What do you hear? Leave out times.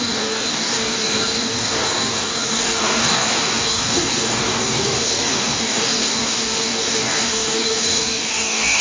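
Building-site machine noise: a steady hum and hiss.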